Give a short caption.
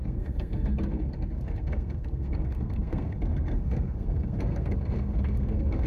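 Small electric vehicle's drive motor whining while travelling along a rough unpaved path.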